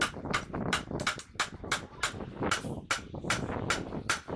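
Steel hand hammer striking a punch held against a truck's wheel hub, a quick run of sharp metal-on-metal blows at about three a second, each with a short ring.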